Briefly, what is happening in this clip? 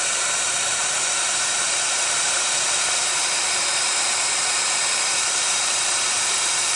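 Compressed air from a shop air compressor line hissing steadily into a plastic bag.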